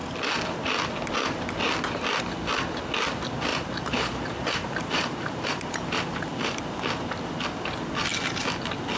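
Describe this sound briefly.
Lay's Kettle Cooked Lattice Cut potato chips being bitten and chewed, with sharp crunches coming in three runs of quick bites and quieter chewing between them.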